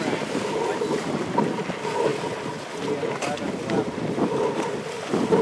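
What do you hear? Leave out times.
Wind gusting on the microphone over choppy water, with waves lapping and splashing, rising and falling in strong gusts.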